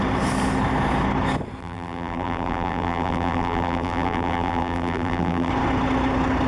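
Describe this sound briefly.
Fire engine's diesel engine running close by as the truck manoeuvres, a steady low drone.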